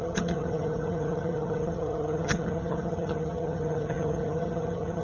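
Steady electrical hum made of several constant tones, with a few faint clicks.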